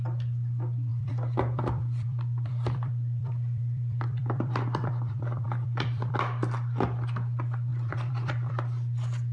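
Hands handling a hair clipper kit and its molded box insert: scattered light clicks, knocks and rustles, the sharpest knock about two-thirds of the way through. A steady low hum runs underneath.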